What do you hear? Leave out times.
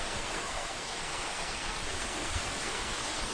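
Steady rushing of water from a small river waterfall, an even hiss with no break.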